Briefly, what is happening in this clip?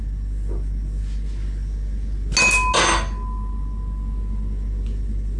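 Small ceramic bowls and a metal spoon clinking on a kitchen counter.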